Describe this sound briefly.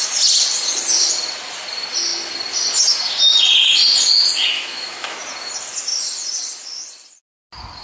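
Many birds chirping and calling outdoors.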